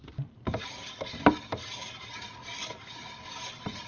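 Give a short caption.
A metal can of wood sealer being handled: a run of sharp metallic clinks and taps.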